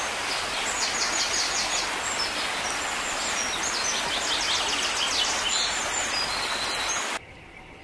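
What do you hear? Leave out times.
Outdoor ambience: small birds chirping and trilling over a steady background hiss.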